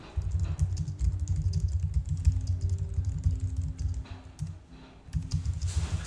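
Typing on a computer keyboard: quick, irregular runs of key clicks with low thuds, with a short pause about four and a half seconds in.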